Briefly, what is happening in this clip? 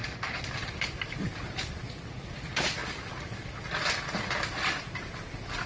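Scattered rustling, scraping and clicks from a coconut palm's fronds and coconut clusters as a climber works among them at the top of the trunk.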